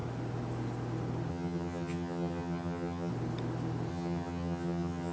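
Steady low machine hum of room equipment, with two faint ticks about two and three and a half seconds in.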